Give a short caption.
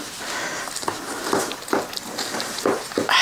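Kitchen dishes and utensils knocking and clinking in a string of separate sharp taps while baked cucumbers are served out of the baking dish.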